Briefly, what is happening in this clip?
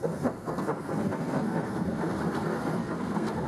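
An Avonside saddle-tank steam locomotive working hard with a heavy freight train.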